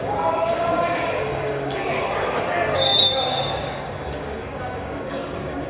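A referee's whistle blown once, a shrill blast of a little over a second about two and a half seconds in, with people's voices talking around it.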